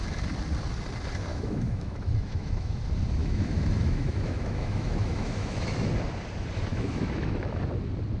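Wind buffeting a GoPro's microphone during a fast ski descent, a steady low rumble, under the hiss of skis sliding over groomed snow.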